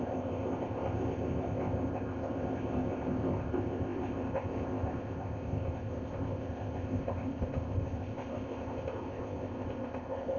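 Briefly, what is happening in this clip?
Freight train cars (tank cars, covered hoppers and autoracks) rolling past steadily: a continuous rumble of steel wheels on rail that holds an even level throughout.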